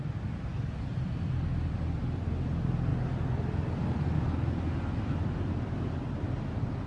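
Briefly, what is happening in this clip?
A motor engine running steadily with a low drone.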